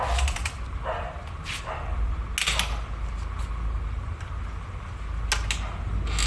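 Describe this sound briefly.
Long ratchet-type torque wrench clicking on connecting-rod cap bolts as they are tightened to torque.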